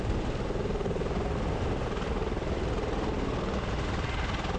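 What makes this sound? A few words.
helicopter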